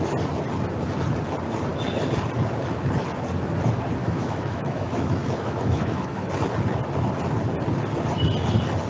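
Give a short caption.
Steady low background noise: room rumble and microphone hiss picked up by a lecture recording.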